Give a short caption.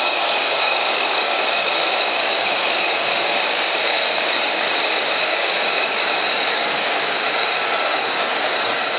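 F-35A Lightning II's Pratt & Whitney F135 turbofan running on the flight line: a steady jet whine with several high held tones over a rushing hiss.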